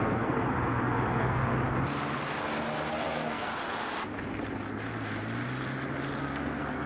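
A car driving along a wet road: a steady engine note under the hiss of tyres on the wet surface, the sound shifting abruptly twice partway through.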